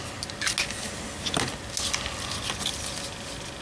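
A few light, sharp clicks and taps of hand tools handled on a workbench, as a marker is set down and a rotary leather hole punch is picked up.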